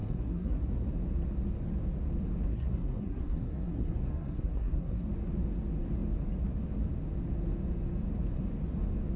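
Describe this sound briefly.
Airbus A320-200 engine and airflow noise heard inside the passenger cabin: a steady low rumble with a faint constant hum.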